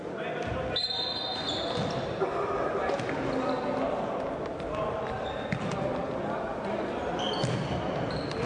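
Indoor futsal game in a reverberant sports hall: a steady jumble of players' and spectators' voices, with the ball being kicked and bouncing on the wooden floor. Several short high squeaks, typical of shoe soles on the floor, come about half a second in and again near the end.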